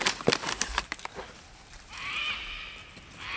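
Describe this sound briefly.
Plastic packet of firelighters crinkling and rustling as firelighters are pulled out and pushed into stacked kindling, with light knocks of wood.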